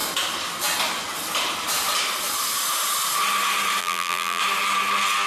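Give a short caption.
Bicycle rear wheel, chain and brake disc spinning on a stand as the pedal crank is turned by hand: a mechanical whirr that builds in loudness and settles into a steady high hum.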